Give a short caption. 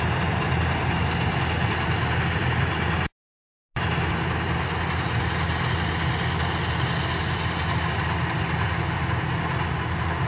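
Kartar 4000 combine harvester's engine and threshing gear running steadily while harvesting wheat.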